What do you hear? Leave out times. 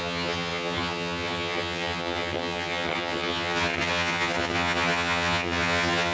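Rain pattering steadily, with many sharp individual drops landing close by.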